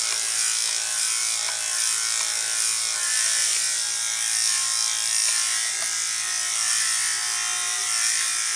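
Electric dog-grooming clipper, fitted with a comb guard, running steadily as it clips a dog's coat: an even motor buzz with a low hum.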